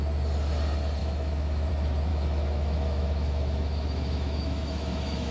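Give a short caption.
Long Island Rail Road diesel passenger train at the station, running with a loud, steady low drone and a few steady higher tones above it.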